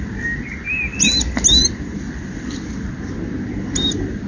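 A vole squeaking while cornered by a cat: short, very high-pitched squeaks, two close together about a second in and one more near the end.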